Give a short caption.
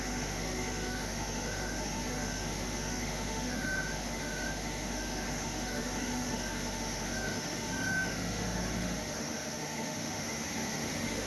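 Okuma MC-5VA vertical machining centre running: a steady mechanical hum whose low drone shifts a few times.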